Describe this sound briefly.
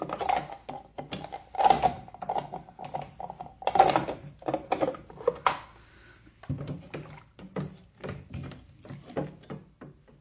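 Plastic knocks and rattles as the drain-pump filter cap at the base of a Panasonic NA-168VG2 front-loading washing machine is handled and turned, ending with a sharp snap as the plastic service flap is shut.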